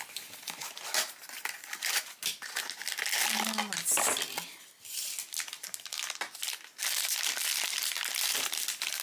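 Scattered clicks and rustles of a cardboard blind box being opened, then a foil blind-box bag crinkling as it is handled and worked open, dense and continuous for the last couple of seconds.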